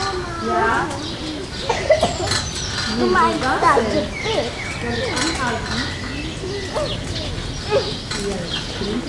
Molsberg, Westerwald - kleiner Spielplatz / little playground
21.05.2009 Molsberg, Dorf mit Schloss im Westerwald, Feiertag, Kinder auf dem Spielplatz
little Westerwald village with castle, holiday, children playing
Germany, 21 May